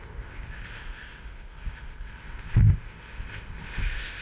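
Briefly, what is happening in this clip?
Mountain bike ridden fast down a leaf-covered forest trail, heard from a helmet camera: a steady rush of wind and tyre noise with frequent, irregular thuds and rattles as the bike hits bumps in the trail.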